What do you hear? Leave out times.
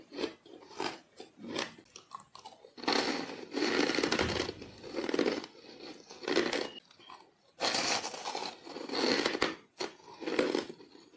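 Close-up crunching of a person biting and chewing frozen frost and ice chunks: clusters of crisp, brittle crunches, bite after bite, with short pauses between.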